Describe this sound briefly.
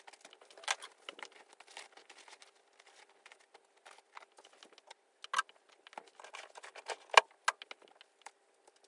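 Light handling noises: scattered small clicks, taps and rustling.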